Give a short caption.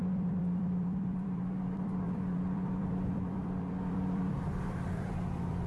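Lamborghini Gallardo LP560-4's V10 running through an Armytrix valved exhaust with the valves open, heard from inside the cabin while driving: a loud, steady engine note that steps in pitch a few times.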